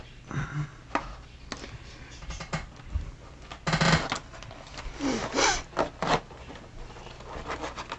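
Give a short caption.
Clear plastic packaging of a Pokémon card collection box being handled and opened by hand: irregular crinkling, scraping and clicking of stiff plastic.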